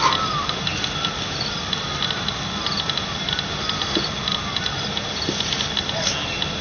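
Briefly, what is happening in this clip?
Open-air ambience: faint distant voices over a steady low hum and a steady thin high tone.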